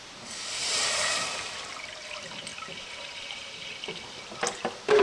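Water poured from a jug into a saucepan of dry pasta and seasoning: a splashing hiss that swells about half a second in, then settles into a softer running pour. A few sharp knocks come near the end.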